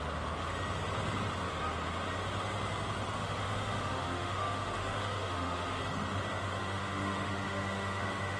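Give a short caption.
Caterpillar 966F wheel loader's six-cylinder diesel engine running steadily under load as it pushes against a marble-laden truck stuck in mud.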